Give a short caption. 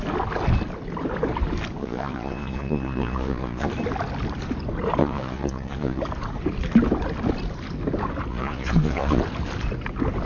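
Choppy sea water lapping and splashing against a plastic fishing kayak's hull, with scattered small knocks and wind buffeting the microphone.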